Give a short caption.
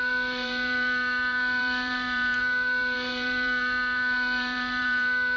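Haas UMC-750SS spindle driving a six-flute half-inch ceramic end mill through Inconel 625 at very high speed and feed: a loud, steady, high-pitched whine that holds its pitch, swelling and dipping slightly at an even pace as the tool works around the part.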